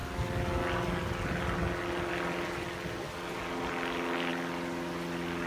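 A distant engine drones steadily at one pitch over an uneven low rumble.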